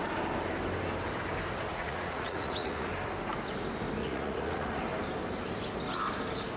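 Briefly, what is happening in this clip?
Ducks and geese calling, a few louder calls here and there, over a steady chatter of high small-bird chirps.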